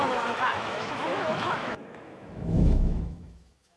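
Curling arena sound of players' voices calling over brooms sweeping the ice, cut off abruptly about two seconds in. Then a deep whooshing boom from a broadcast graphic stinger swells and fades to near silence.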